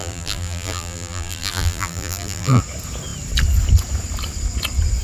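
A person eating close to the microphone: scattered lip-smacking and chewing clicks, with a short falling vocal 'mm' about two and a half seconds in. A faint steady high-pitched tone runs underneath.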